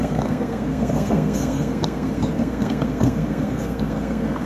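English bulldog puppy chewing and gnawing on a string, with irregular small wet clicks and crackles over a steady low rumble.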